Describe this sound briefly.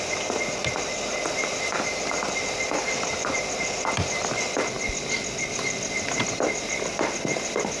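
Crickets chirping in a steady, fast-pulsing trill.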